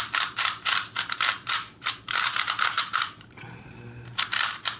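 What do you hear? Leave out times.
Plastic 3x3 Rubik's-style puzzle cube being turned fast by hand: rapid clacking of its layers in quick bursts.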